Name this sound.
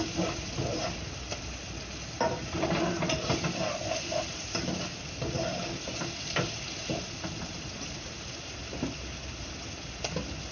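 stirring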